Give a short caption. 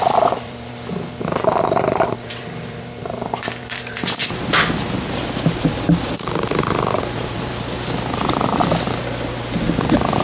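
Domestic cat purring with a weird high pitch.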